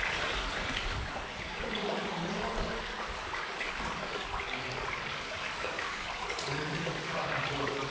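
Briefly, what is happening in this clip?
Water trickling and washing steadily over rock.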